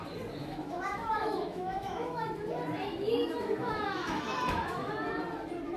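Children's voices and chatter throughout, with one child's drawn-out high call rising and falling about three and a half seconds in.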